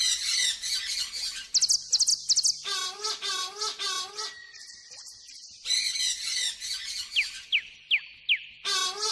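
Chicken squawking loudly in repeated bursts, with a quieter pause about halfway through.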